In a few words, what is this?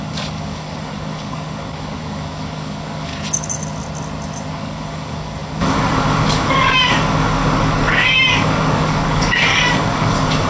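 cat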